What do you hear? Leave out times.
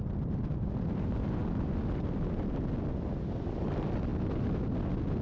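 Loud, steady rush of freefall wind buffeting the microphone, a low rumbling roar of air.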